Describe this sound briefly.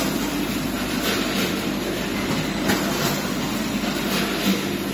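Automatic pouch-packaging line running, with weigher hoppers and a bucket conveyor.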